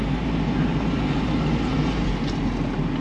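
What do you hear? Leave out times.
Steady low rumble of a car being driven through city traffic, with engine and road noise.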